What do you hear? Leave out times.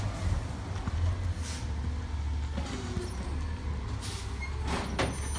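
Automated side-loader garbage truck running on natural gas, its engine running steadily while the hydraulic arm lifts, shakes and sets down a wheeled cart with repeated knocks and bangs.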